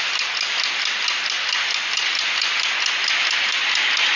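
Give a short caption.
Mechanical wind-up kitchen timer's clockwork ticking: a faint, fast, perfectly even tick as it counts down.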